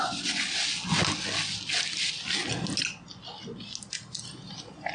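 Close-miked mouth sounds of someone drinking tea from a mug: wet sips and swallows with small clicks, quieter after about three seconds.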